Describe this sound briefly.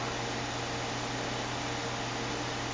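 Steady hum and hiss of running machinery: a low drone with several fixed tones above it and an even hiss, with no events standing out.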